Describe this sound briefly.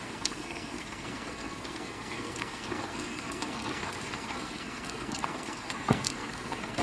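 Engine running with a low, steady rumble.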